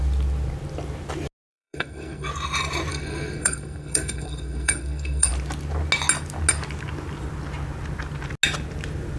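Metal spoon and fork clinking and scraping against a ceramic plate, with a run of sharp clinks between about three and a half and six and a half seconds in.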